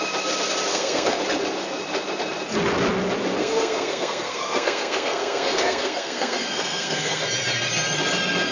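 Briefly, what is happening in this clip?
Passenger train running, heard from inside the carriage: a continuous rumble of wheels on the rails.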